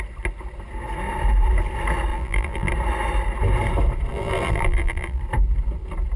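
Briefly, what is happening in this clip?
Sailing yacht under way: wind buffeting the microphone as a steady low rumble, with water rushing along the hull and irregular louder bursts of deck noise.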